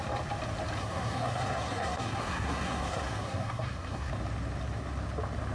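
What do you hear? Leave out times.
Diesel engine of a Komatsu D51PX crawler bulldozer running steadily, with clanking and rattling from its tracks and the stone and debris being pushed.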